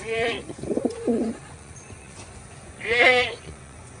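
Quavering bleats from a farm animal: two calls about three seconds apart, with a lower, shorter call about a second in.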